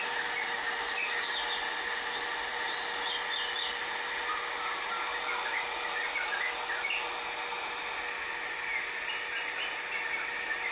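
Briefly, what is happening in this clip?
Hand-held hair dryer running steadily, a whoosh of air with a light motor whine, blowing on a wet long-haired cat's fur.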